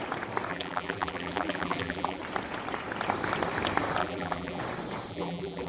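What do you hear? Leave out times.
Audience applauding.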